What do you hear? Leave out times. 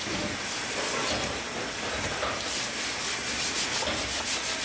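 Stiff hand brush scrubbing a wet wooden tofu mould back and forth under running hose water.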